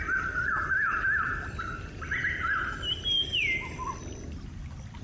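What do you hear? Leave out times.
Wild birds calling.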